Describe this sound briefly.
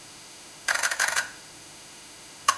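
Ford 6.0 Powerstroke diesel fuel injectors clicking during an injector buzz test.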